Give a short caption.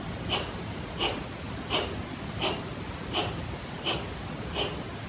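Kapalbhati pranayama.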